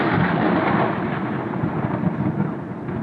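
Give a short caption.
Thunder from a close lightning strike.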